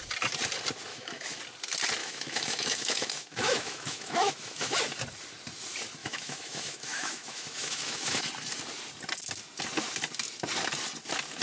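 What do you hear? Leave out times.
Handling noise of gear being packed into a bag on a car seat: irregular rustling and crinkling of plastic packaging and fabric, with clicks and occasional thunks.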